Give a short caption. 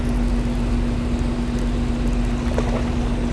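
A motor running steadily, a constant low hum with one unchanging drone.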